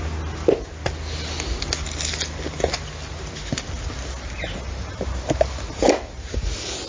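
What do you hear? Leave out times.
Irregular scraping, rustling and clicking as a plastic strip-drain grate is set back into its channel and pressed into place.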